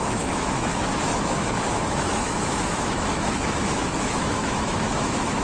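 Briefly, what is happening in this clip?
Express passenger train running at speed, heard from a coach window: a steady, loud rush of wheel-on-rail rumble and moving air, with no distinct clickety-clack beat.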